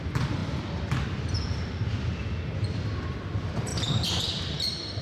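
A basketball bouncing on the court a few times, with short high sneaker squeaks about one and a half seconds in and again near the end.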